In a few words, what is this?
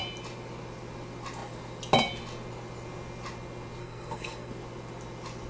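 metal bowl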